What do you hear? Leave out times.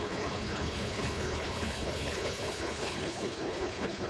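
Freight train of coal hopper cars rolling past at speed: wheels clicking over the rail joints in a running rhythm over a continuous steel-wheel rumble.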